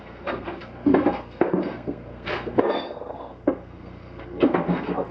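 Irregular knocks and clatter of equipment and parts being handled, some sharp, over a steady low hum.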